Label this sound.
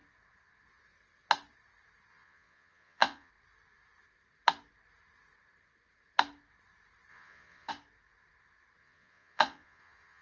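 metronome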